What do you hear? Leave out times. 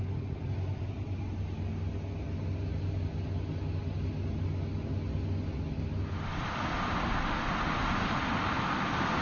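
Steady low drone of the Fendt 1050 Vario tractor's engine heard inside its cab.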